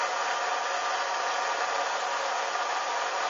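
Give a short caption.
Handheld gas blowtorch running with a steady hiss, its flame playing on a hanging object that is burning.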